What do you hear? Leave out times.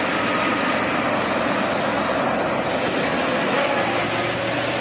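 Large multi-axle mobile crane driving by: a steady diesel engine drone mixed with tyre and road noise.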